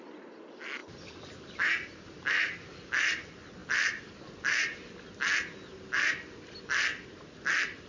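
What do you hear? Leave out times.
Mallard ducks quacking.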